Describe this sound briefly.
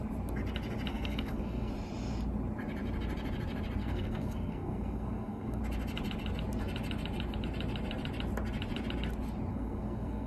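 A coin scratching the coating off a paper scratch-off lottery ticket, in short bursts of quick back-and-forth strokes with brief pauses between.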